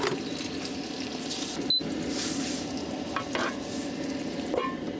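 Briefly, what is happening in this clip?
Sliced smoked duck sizzling in an electric grill pan, over a steady low hum.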